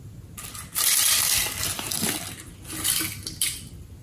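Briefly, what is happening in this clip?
Glitter and sequins being shaken out of small plastic containers onto slime.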